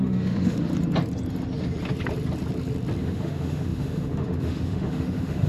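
Boat motor running steadily at low throttle while the boat follows a hooked fish.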